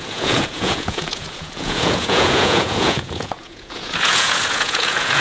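Dry, crumbly bear bait poured from a plastic bucket onto leaf litter: a rushing, crunchy patter in three pours, the last and longest lasting about two and a half seconds.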